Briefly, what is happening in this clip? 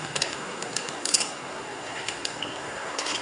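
Plastic clicking and knocking from a Rhino action figure as its loose parts are pressed back together and its joints are moved.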